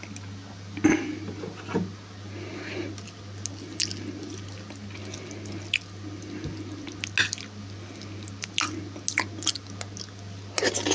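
Close-miked eating sounds: soft chewing of fried potatoes with mayonnaise and a spoon clicking against a plate every second or two, then louder chewing and biting near the end as a new spoonful goes in.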